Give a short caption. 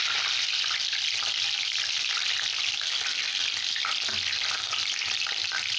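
Curry leaves frying in hot oil in a metal kadai.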